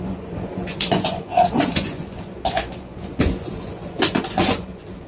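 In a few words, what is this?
handling noise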